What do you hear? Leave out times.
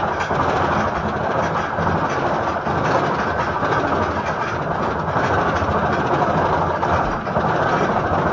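Roller coaster train of the Gemini racing coaster running along its track at speed: a steady, loud rolling rattle of the wheels on the rails.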